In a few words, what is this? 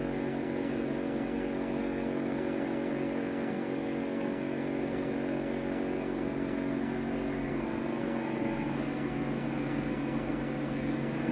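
motor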